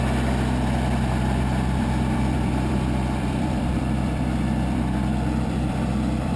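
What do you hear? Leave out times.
New Holland Boomer 35 compact tractor's diesel engine running steadily.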